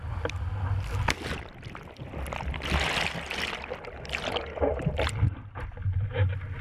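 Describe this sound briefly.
A surfer paddling a longboard through the sea: hands stroking the water and sea water splashing and rushing past a camera on the board's nose.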